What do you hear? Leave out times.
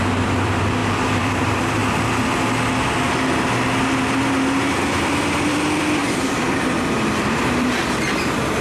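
Diesel engine of a UD Trucks PK 215 cargo truck running steadily as the truck drives slowly toward and past.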